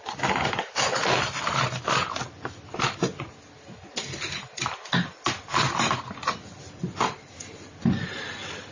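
Hard plastic toy parts clicking and clacking as a Transformers toy's plastic trailer is opened and the pieces are handled and set into it. The clicks are irregular and sharp, several a second.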